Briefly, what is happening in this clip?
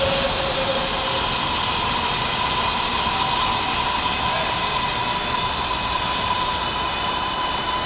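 MARTA rapid-transit train pulling into the station and slowing to a stop, wheels rumbling on the rails. A whine falls steadily in pitch as the train slows.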